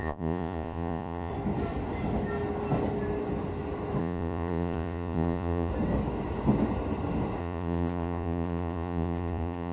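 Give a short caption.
Electric commuter train running at speed, heard from inside the carriage.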